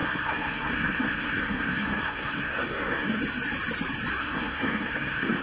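Steady background hiss with faint, indistinct low sounds: room tone, no machine running.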